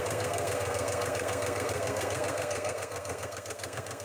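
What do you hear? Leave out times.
Janome sewing machine with a walking foot running a straight stitch through layers of cotton flannel, an even rapid clatter of needle strokes.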